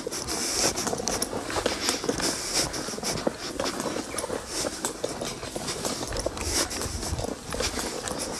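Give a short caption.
Footsteps crunching on a narrow gravel towpath, an irregular run of short crunches.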